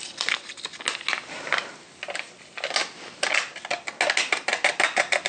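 Paper packet of baking powder rustling and being tapped as it is emptied into a mixing bowl: a string of light, irregular ticks and crinkles.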